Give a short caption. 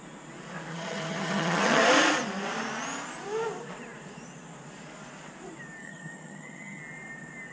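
Large 12S X-Class racing drone flying past.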